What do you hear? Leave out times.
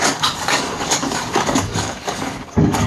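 Cardboard packaging being handled and opened, and a plastic-wrapped vacuum accessory taken out of it: scattered light rustles and taps.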